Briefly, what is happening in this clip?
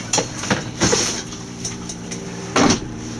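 A steady low mechanical hum with scattered knocks and clatters.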